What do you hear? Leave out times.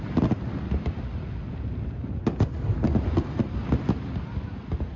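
Aerial firework shells bursting in an irregular series of sharp bangs, some in quick clusters, over a continuous low background rumble of the display.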